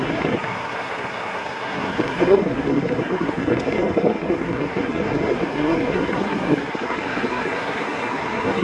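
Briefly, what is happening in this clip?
Steady rushing roar of the climbing Airbus A330-243F freighter's jet engines.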